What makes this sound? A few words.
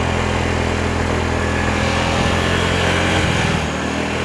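engine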